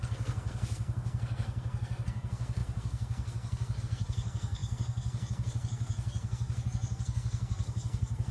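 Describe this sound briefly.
ATV engine idling steadily, a low even hum that does not change.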